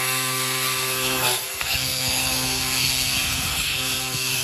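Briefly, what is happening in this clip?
Angle grinder with a wood-carving cutter on an extension shaft, running and grinding a round hollow into a wooden board.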